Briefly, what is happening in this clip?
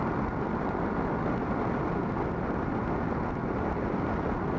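Steady, loud rush of wind and road noise from a Kawasaki Vulcan S motorcycle cruising at about 70 mph behind its windshield, with wind buffeting the helmet and microphone.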